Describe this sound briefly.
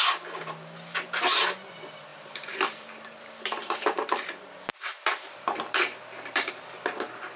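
Wooden pieces of a Hape Quadrilla marble run clacking now and then as they are handled and fitted together.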